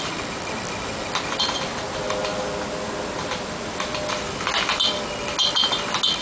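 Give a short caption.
Small dry clicks and scratches in short bunches, several times, over a faint hiss.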